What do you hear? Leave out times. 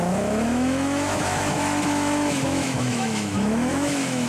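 Engine of a small off-road 4x4 stuck in deep mud, revving hard again and again as its wheels churn.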